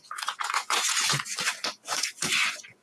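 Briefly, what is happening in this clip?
Origami paper being folded and creased by hand: a run of short, irregular crinkles and rustles as a flap is folded over and pressed flat.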